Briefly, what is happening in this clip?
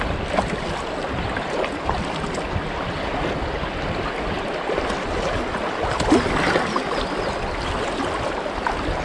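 River water rippling and splashing against a canoe as it floats down a choppy stretch, with wind rumbling on the microphone. A few light knocks come through.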